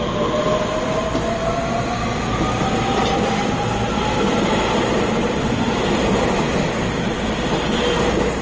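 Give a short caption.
Taiwan Railways EMU3000 electric multiple unit accelerating out of an underground station.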